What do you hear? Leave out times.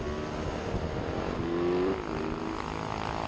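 Yamaha YZ450 dirt bike's single-cylinder four-stroke engine accelerating hard through the gears.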